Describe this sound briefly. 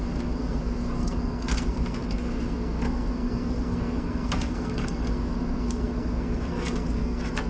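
Steady hum of commercial kitchen equipment running, with scattered light clicks of small plastic sauce cups being handled and packed into a foil tray.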